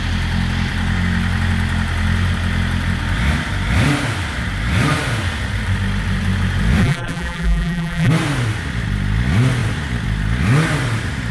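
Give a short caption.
BMW M1000RR's 999 cc inline-four running on an Akrapovic exhaust system. It idles steadily.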